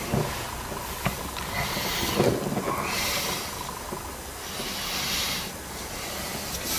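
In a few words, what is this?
pencil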